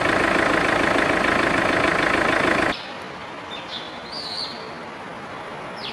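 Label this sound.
street traffic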